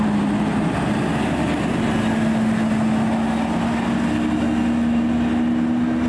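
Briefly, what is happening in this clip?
Automated side-loader garbage truck running.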